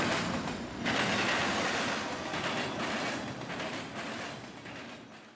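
Double-stack intermodal freight train rolling past at close range, its steel wheels clattering and clacking over the rails. The sound fades out near the end.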